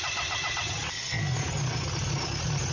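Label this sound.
diesel engine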